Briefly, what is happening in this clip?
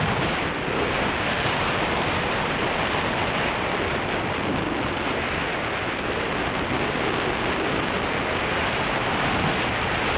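Wind rushing over the microphone of a camera riding on a moving motorcycle, a steady roar that swells and eases, with the bike's engine buried beneath it.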